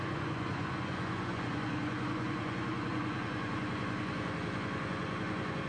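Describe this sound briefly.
A 2022 Triumph Street Twin's 900 cc parallel-twin engine idling steadily through its stock twin mufflers, freshly started.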